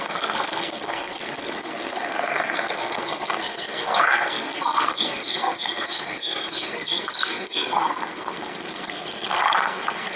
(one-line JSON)
{"title": "Stabulankiai, Lithuania, frog bubbles", "date": "2020-05-04 17:20:00", "description": "omni microphones just over the water...frogs eggs bubbling and tadpoles churning in the water", "latitude": "55.52", "longitude": "25.45", "altitude": "168", "timezone": "Europe/Vilnius"}